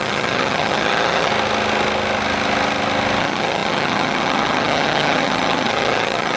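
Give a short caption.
Homemade scroll saw, driven by a recycled electric fan motor, running steadily with a constant mechanical buzz as its reciprocating blade cuts a small block of wood.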